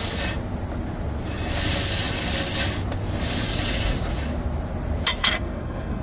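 Airstream trailer brake drum being turned by hand on its freshly repacked wheel bearings while the spindle nut is snugged with a wrench, to seat the bearings before the nut is backed off: rasping, rubbing sounds, then two sharp metallic clinks about five seconds in.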